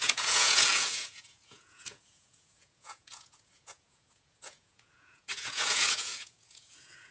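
Hands rubbing and pressing glued paper decorations in a polystyrene foam box: two rustling scrapes, each about a second long, one near the start and one about five and a half seconds in, with a few light clicks between.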